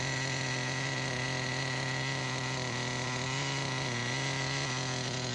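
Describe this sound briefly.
Traxxas Jato 3.3's small two-stroke nitro engine idling steadily while its carburetor is adjusted with a screwdriver.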